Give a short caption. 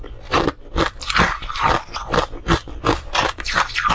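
Close-up crunching and chewing of frozen ice, many sharp crunches in quick succession as the ice is bitten and ground between the teeth.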